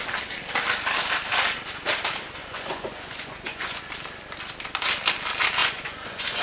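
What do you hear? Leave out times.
Rustling and light clicks of things being handled, in irregular bursts.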